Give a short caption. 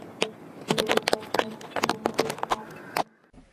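Sticks of sidewalk chalk snapping and crunching under a slowly rolling car tyre.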